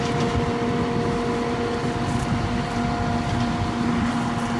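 Bucket truck's engine running steadily, with a constant hum and no change in pitch.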